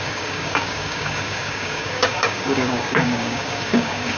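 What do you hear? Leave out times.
Metal spoon scraping and clinking against a steel plate and steel tumbler as spice powders are tipped in.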